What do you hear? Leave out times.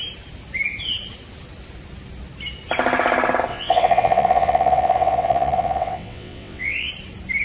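Great spotted woodpecker drumming.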